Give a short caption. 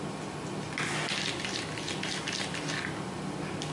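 Plastic ball-in-track cat toy rattling as a cat bats the ball around the circular track.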